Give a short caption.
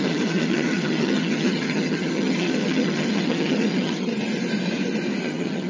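Tail end of a freight train of covered hopper wagons rolling past, wheels running on the rails.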